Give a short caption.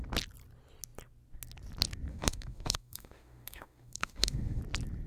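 Close-up kisses and lip smacks into a handheld Tascam recorder's microphones: a quick run of many sharp, wet clicks, with several low rumbling swells where the mouth presses on the microphones.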